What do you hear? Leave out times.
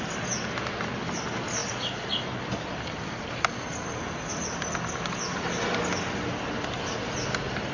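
Outdoor ambience.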